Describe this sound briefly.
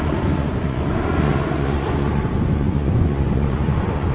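Airbus A330-200 twin-engine jet airliner on landing approach, its turbofan engines running with a steady roar and a faint whining tone.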